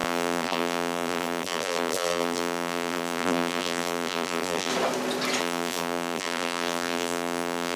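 Soft, scattered taps and small clicks of roasted sweet potatoes being peeled by hand, their skins pulled away and dropped on a plastic cutting mat, with one louder tap about two seconds in. A faint steady hum runs underneath.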